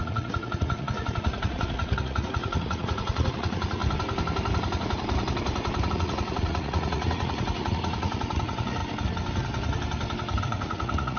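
Small diesel engine of a walking hand tractor running steadily with a fast, even pulse, working under load through tall grass.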